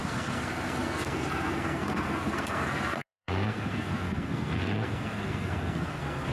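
Chevy pickup's engine running at low speed, with a steady low engine hum under wind and road noise. The sound cuts out for a moment about three seconds in, then the engine hum comes back stronger.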